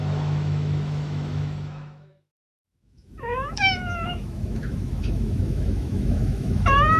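A steady low hum that stops short, then a domestic cat meowing twice, about three seconds apart. Each meow is short, rising and then dropping a little in pitch.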